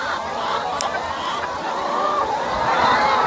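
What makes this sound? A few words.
chicken flock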